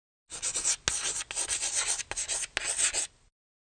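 Chalk scratching on a chalkboard as a line of text is written out in quick strokes, with a few sharp taps of the chalk. It starts about half a second in and stops suddenly near the end.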